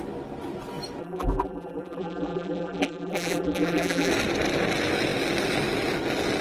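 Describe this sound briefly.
Carbon arc welding with the graphite rod taken from inside a large battery, held in a stick-welding electrode holder on sheet metal. After a few sharp clicks.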